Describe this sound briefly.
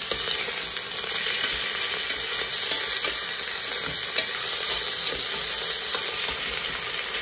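Cubes of beef chuck searing in hot olive oil in a pressure-cooker pot: a steady sizzle, with a few light clicks of a spoon against the pot as pieces are laid in and turned.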